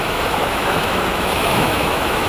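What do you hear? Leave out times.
River rapids rushing steadily, whitewater churning.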